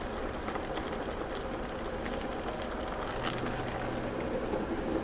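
Diced aubergine and courgette sizzling in a pot over a portable gas stove: a steady, even sizzle.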